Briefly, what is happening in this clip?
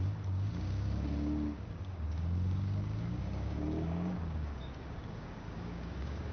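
Motor vehicle engine running low and uneven.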